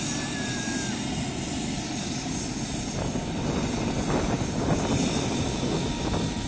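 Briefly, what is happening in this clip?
Helicopter running steadily on the pad before lift-off: its engine and turning main rotor make a continuous noise.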